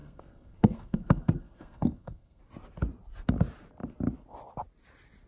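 Footsteps on the snow-covered plank deck of a footbridge: an uneven run of dull steps that stops about five seconds in.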